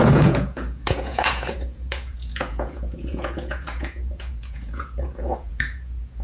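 A brief rustling noise, then a sharp click about one and a half seconds in, followed by scattered faint clicks and rustles.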